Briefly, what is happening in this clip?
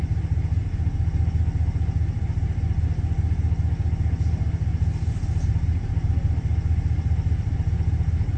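Pickup truck engine idling, a steady low rumble heard from inside the cab.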